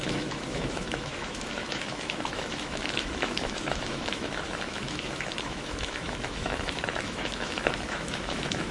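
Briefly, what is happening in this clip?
Heavy rain falling steadily on a hard wet surface: a dense hiss full of small drop splashes.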